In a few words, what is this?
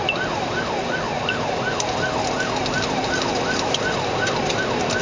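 police siren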